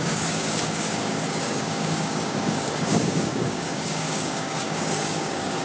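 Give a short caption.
Outboard motor of a motorboat running alongside at speed.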